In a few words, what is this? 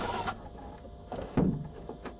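car engine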